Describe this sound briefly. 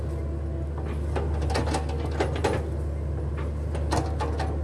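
Hitachi hydraulic excavator digging: its diesel engine drones steadily, with a hydraulic whine that comes and goes as the boom and bucket move. Sharp metallic clanks and knocks from the bucket and arm sound at irregular intervals, a handful of them loud.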